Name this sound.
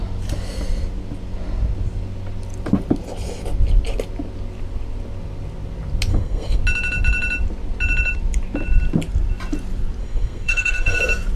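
timer alarm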